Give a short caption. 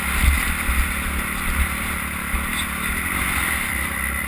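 Dirt bike engine heard from a helmet-mounted camera, with wind rumbling on the microphone; the engine pitch rises and falls as the bike rides the trail, with a few sharp knocks from bumps.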